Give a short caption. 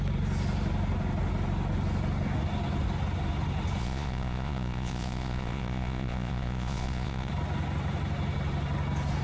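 Truck engine running steadily, heard from inside the cab as a deep, even drone.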